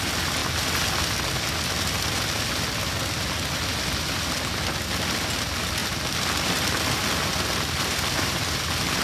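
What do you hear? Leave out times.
Heavy rain pelting a sailboat's cockpit and canopy in a thunderstorm.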